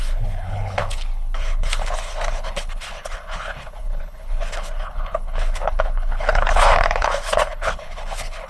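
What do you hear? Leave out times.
Hands lifting accessories out of a white cardboard box insert: packaging scraping and rubbing with scattered light clicks.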